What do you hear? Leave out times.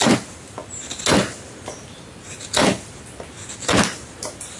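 Bark River Bushcrafter knife slicing shavings off a beech-wood file handle.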